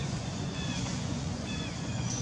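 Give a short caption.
Small birds chirping repeatedly in short, high calls over a steady low rumble of outdoor background noise.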